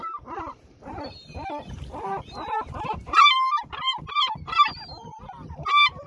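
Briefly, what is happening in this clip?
Herring gull's laughing scream run through autotune: a fast string of yelping calls with the pitch snapped onto flat, held steps.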